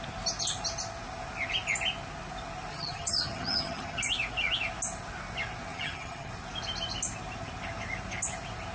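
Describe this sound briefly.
Several wild birds singing and calling in the trees, a mix of varied chirps and short phrases.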